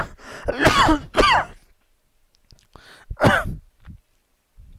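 A man clearing his throat with short coughs, in a few bursts over the first two seconds and once more about three and a half seconds in.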